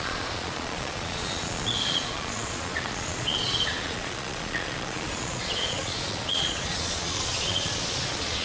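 Small birds chirping: short, high calls scattered through, a few louder ones standing out, over a steady low rumble of background noise.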